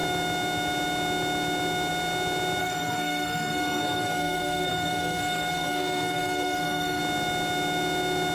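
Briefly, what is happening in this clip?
Cessna 172's piston engine and propeller running steadily in flight, heard inside the cabin as an even drone with a steady high-pitched whine over it.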